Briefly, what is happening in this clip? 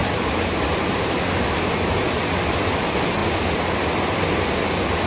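Steady, loud rushing noise spread evenly across high and low pitches, unchanging throughout, with no voice audible through it.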